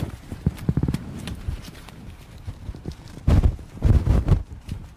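Cattail leaves and stalks rustling and brushing as a tall stalk is grabbed and handled, with a quick run of small ticks about a second in and several dull knocks in the second half.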